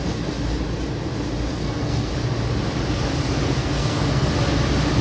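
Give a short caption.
Freight train passing: tank cars rolling by on steel wheels with a steady rumble.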